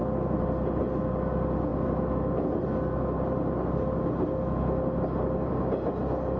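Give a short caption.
KiHa 100 diesel railcar running along the line, heard from inside the car: a steady engine and running drone with a steady whine, and the wheels clicking now and then over the rail joints.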